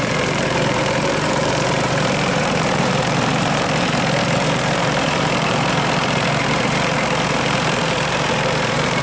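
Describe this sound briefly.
The small petrol engine of a walk-behind Rotakt mower runs steadily under load as it cuts through tall, dense grass.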